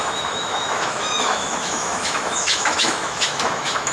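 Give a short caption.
Irregular light taps of a Lineated Woodpecker's bill on a Cecropia trunk as it feeds on ants.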